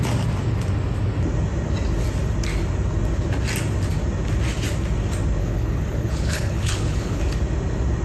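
Crackling of a crusty home-baked rye loaf's crust as it is handled and pulled apart, then a few short, separate scratchy scrapes of a knife on the bread crust and plate as butter is spread, over a low steady hum.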